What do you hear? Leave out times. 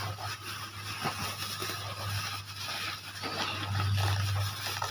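Granular fertilizer pouring and sliding out of a plastic bag onto a heap on a tarp, with the plastic bag rustling and crinkling as it is shaken and handled.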